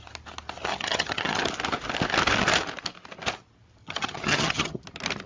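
Paper gift bag crinkling and rustling as hands open and rummage in it, full of small crackles, with a brief pause about three and a half seconds in.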